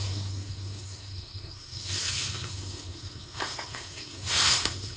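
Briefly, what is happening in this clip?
Dry grass and brush rustling in four short bursts.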